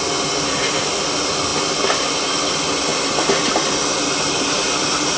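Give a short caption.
Kiln burner firing with a steady rushing hiss, the sound of a kiln at full temperature.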